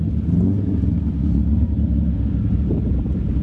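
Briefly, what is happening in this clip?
TVR sports car's engine running at low revs through its newly fitted exhaust back box as the car drives slowly out.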